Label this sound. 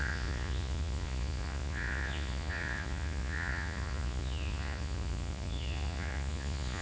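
crow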